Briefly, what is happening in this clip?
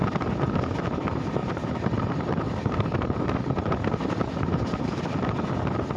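Steady running noise of a train at speed, heard from on board: wheels rumbling on the rails, wind buffeting the microphone, and a constant scatter of clicks and rattles with a faint steady whine.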